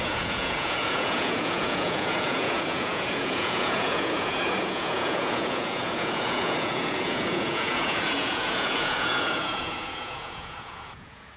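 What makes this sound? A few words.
freight train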